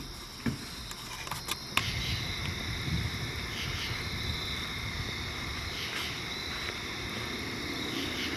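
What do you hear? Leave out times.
Insects trilling steadily.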